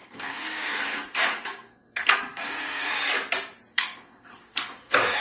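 Power drill driving screws into pine boards in three runs of about a second each, with short pauses and a few clicks between.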